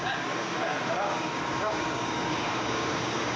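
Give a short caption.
Chainsaw working a log, its engine revving up and dropping back again and again as it cuts.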